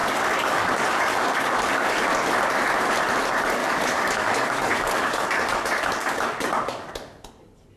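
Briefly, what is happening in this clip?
Audience applauding.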